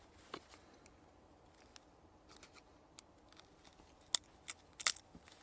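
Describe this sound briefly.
Mora carving knife shaving a green-wood stick: scattered short, sharp scraping cuts.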